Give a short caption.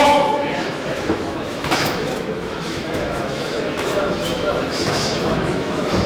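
Boxing gloves landing punches: a few sharp hits.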